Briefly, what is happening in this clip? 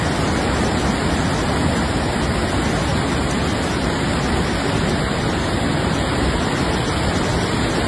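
A river in flood, its fast brown floodwater rushing as one steady, unbroken noise.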